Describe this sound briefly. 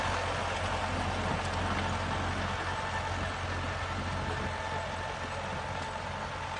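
A steady engine-like drone with a low hum and a faint high tone held over it.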